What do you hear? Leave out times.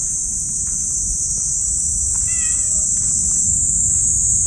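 A steady, high-pitched chorus of insects buzzing throughout.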